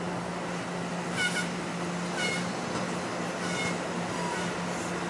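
New Jersey Transit bilevel MultiLevel coaches rolling past: a steady rumble with a steady low hum, broken by four short, high-pitched wheel squeals about a second apart.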